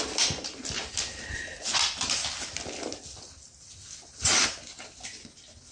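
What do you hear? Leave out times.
Golden retriever tearing and crinkling Christmas wrapping paper with its mouth and paws, in irregular short rips and rustles.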